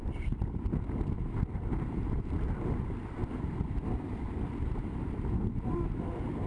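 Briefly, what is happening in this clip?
Wind buffeting the microphone of a deck-mounted camera on a sailing dinghy under way, a steady low rumble with water rushing and spraying along the hull.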